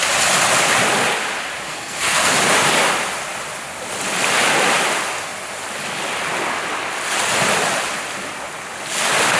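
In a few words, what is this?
waves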